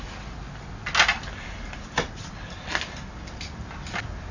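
A few short scrapes and taps of drywall being handled as the cut-out disc is pulled from a freshly sawn ceiling hole, the strongest a little over half a second in, over a steady low hum.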